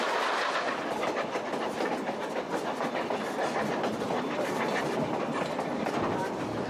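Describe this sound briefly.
Rolling noise of a narrow-gauge passenger train riding the rails, wheels clattering over the track.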